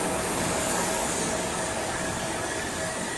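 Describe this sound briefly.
Regional train hauled by an E.464 electric locomotive rolling past along the platform.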